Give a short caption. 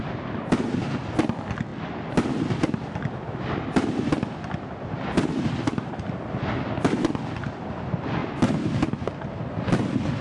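A 25-shot, 2.5-inch fireworks shell cake firing in sequence.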